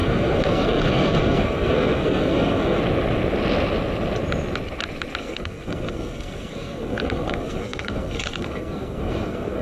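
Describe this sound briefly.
Wind buffeting the microphone of a mountain bike's mounted camera while the tyres rumble over a dirt track at speed.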